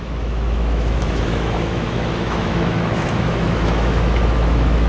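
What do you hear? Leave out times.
Lennox Merit 14HPX heat pump outdoor unit running in heat mode: the condenser fan rushing air over a steady compressor hum.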